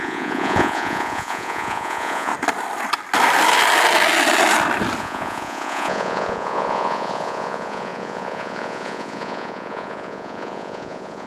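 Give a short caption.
Skateboard wheels rolling over concrete.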